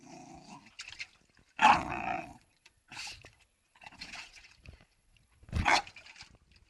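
Dog barking, two loud barks, one about one and a half seconds in and another about five and a half seconds in, with quieter short sounds in between.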